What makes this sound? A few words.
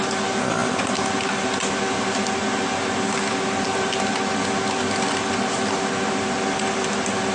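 computer keyboard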